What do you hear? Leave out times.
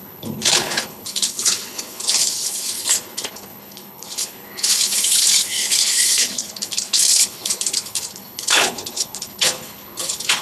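Hand work with a metal tape measure and a sheet of card: scattered clicks and light metallic clatter.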